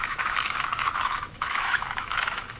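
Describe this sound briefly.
Lego pieces rattling, clicking and scraping as they are handled.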